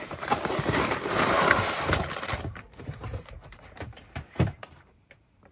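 Plastic wrapping crinkling and rustling as a model kit box is opened and unpacked, for about two and a half seconds, then a few scattered light knocks of the contents being handled.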